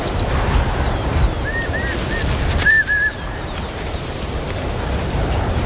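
Outdoor ambience: a steady low rumble with a string of short, high, arched animal chirps about two to three seconds in.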